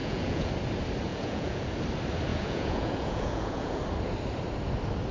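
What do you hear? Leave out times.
Small ocean waves washing and foaming up a sandy beach, with wind buffeting the microphone.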